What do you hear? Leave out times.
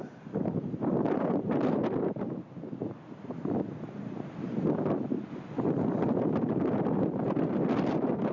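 Heavy storm surf breaking and crashing.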